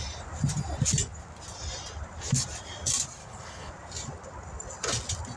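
A tire being pushed back onto an alloy wheel rim by foot: irregular thumps and scuffs of shoes stepping on the rubber sidewall, with short scraping sounds as the bead works over the rim.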